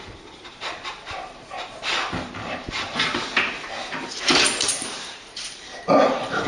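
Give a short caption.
English bulldog breathing hard in short, noisy breaths while begging for a toy.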